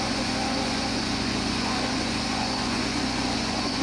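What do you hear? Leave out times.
Gas-engine pressure washer running steadily while its jet blasts mud and soil out of a trench, a constant engine drone with spray hiss over it.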